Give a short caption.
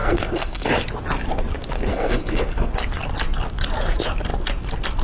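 A person biting into and chewing grilled sausage close to a clip-on microphone: a steady run of irregular mouth clicks and smacks.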